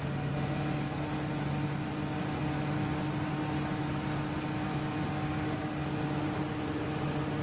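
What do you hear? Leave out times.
Engine-driven Metax MP7 high-pressure plunger pump unit running under load, a steady drone with a high whine.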